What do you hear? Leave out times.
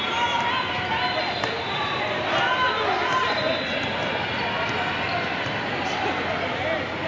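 Basketball game in a large hall: a ball bouncing on the court as it is dribbled, over a steady chatter of many voices from players and spectators.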